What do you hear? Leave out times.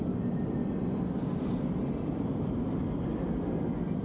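Steady rumble of street traffic, with three short hisses.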